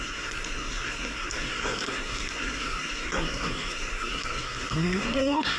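Light scattered clicks and scrapes of serving utensils against cookware as meatballs in sauce are dished up, over a steady high hiss. Near the end comes a short rising voice-like sound, then a sharp click.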